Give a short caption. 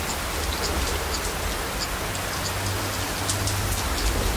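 Steady rain falling in a wetland forest, a field recording with a dense patter of drops and a low rumble underneath that swells and eases.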